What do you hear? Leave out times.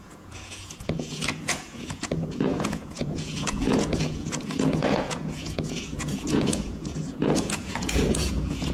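Marbles released one at a time from a cardboard gate, clicking against each other on a corrugated cardboard chute and dropping onto a modeling-clay track.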